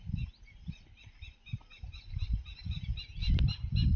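Small birds chirping rapidly and continuously in high, short notes, over low bumps and rustles close to the microphone, with one sharp click about three and a half seconds in.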